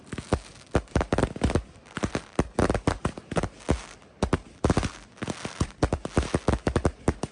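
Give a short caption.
Consumer fireworks finale: 500-gram cakes and canister shells launching and bursting in a rapid, nearly continuous barrage of overlapping booms and crackle.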